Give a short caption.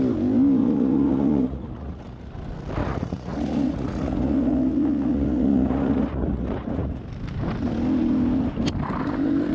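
Rieju MR 300 Pro two-stroke enduro motorcycle engine under load, the throttle opened in about five bursts with the pitch rising and falling between them as the bike is ridden over a dirt track.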